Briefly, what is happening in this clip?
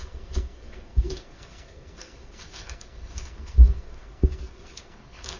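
Gloved hands handling a stack of glossy trading cards and sliding one into a soft plastic sleeve: light rustling and scraping of card and plastic, with a few soft thumps.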